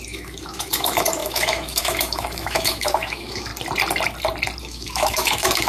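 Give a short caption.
Milk poured from a carton into a pot of cooked white hominy, splashing into the liquid.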